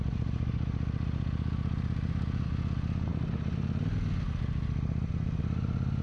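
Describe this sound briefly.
KTM 790 Duke's parallel-twin engine running at low revs while the bike rolls slowly in traffic.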